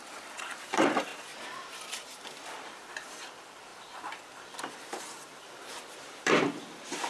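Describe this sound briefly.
Handling sounds from upholstery work: leather being rubbed and smoothed, with scattered clicks and a few sharp clacks as plastic spring clamps are handled and clamped onto the panel's edge.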